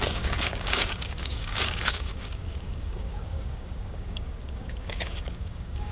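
Short rustling, crinkling noises as a dog noses and sniffs among plantain leaves on concrete, in a cluster about half a second in, another about one and a half seconds in and a few more near the end, over a low steady hum.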